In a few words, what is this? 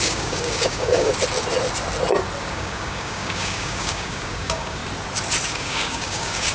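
screwdriver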